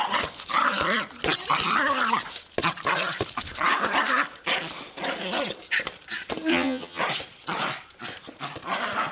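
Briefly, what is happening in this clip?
Small dog growling and barking in irregular bursts as it chases and bites at an inflatable beach ball.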